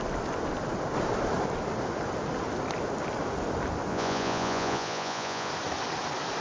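Steady rushing noise of outdoor ambience that changes character abruptly a few times. In the last two seconds it is a small stream splashing over rocks.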